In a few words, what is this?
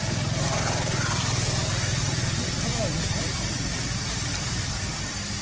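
vehicle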